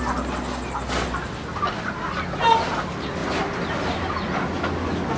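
Village chickens clucking, with one louder call about two and a half seconds in.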